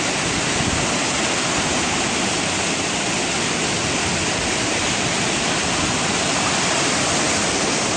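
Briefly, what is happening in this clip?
Ocean surf breaking and washing through the shallows.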